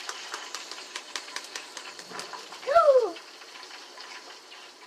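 A metal fork tapping lightly and irregularly against an eggshell, trying to crack it, in a run of small clicks. About three seconds in, a short voice sound falling in pitch.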